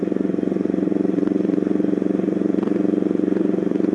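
Kawasaki Vulcan 500 motorcycle engine running at a steady cruise, an even drone that holds one pitch, with a fainter hiss of wind and road above it.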